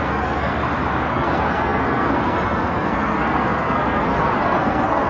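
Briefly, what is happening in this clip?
Steady road traffic on a wet street: a continuous hiss of car tyres.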